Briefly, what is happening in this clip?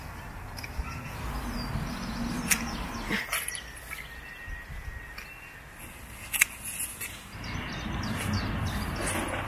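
Outdoor garden sound: a low rumble of wind on the microphone with scattered clicks and rustles as plant stems are cut with scissors and handled.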